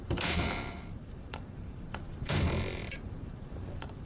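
Two short swishing slides at a wardrobe as clothes are taken out, about half a second and two and a half seconds in, the second ending in a sharp click. A couple of light footsteps on a wooden floor fall between them.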